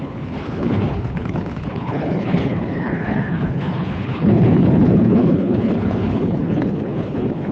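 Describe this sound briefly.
Artillery bombardment.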